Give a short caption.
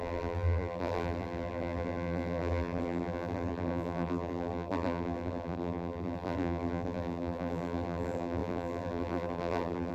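Saint Petersburg Metro train pulling out of a station.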